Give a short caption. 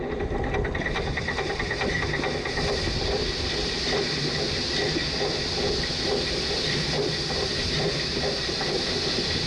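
Narrow-gauge (2 ft 6 in) steam locomotive running steadily along the line, heard from the front of the engine, with a rapid, continuous clicking rhythm of wheels on the rails.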